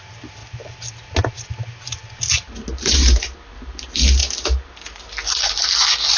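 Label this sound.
masking tape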